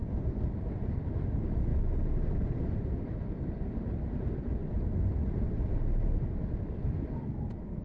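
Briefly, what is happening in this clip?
A car driving along a road, heard as a steady low rumble of road, tyre and wind noise with a hiss on top.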